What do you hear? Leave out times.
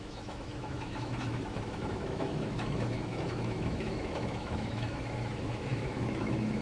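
Hornby Dublo tank engine chassis running slowly along the track under power from its horseshoe-magnet motor.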